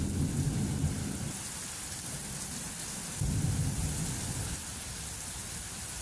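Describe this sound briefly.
Thunder rumbling in repeated low rolls over a steady hiss of rain.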